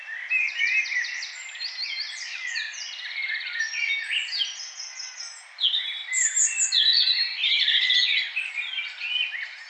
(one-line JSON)
{"title": "St Barnabas Rd, Cambridge, UK - Dawn chorus circa June 1998", "date": "1998-06-01 04:30:00", "description": "Dawn chorus, garden of 9 St Barnabas Rd, circa June 1998. Recorded with Sony Pro Walkman and ECM-929LT stereo mic.", "latitude": "52.20", "longitude": "0.14", "altitude": "20", "timezone": "Europe/London"}